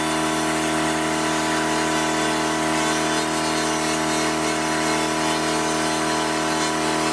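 Handheld pulsed laser cleaner running as it strips rust from steel: a steady buzzing hum with an even hiss over it.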